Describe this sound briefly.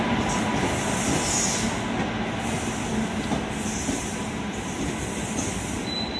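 Express train's passenger coaches rolling past at speed: a steady rumble of wheels on rail.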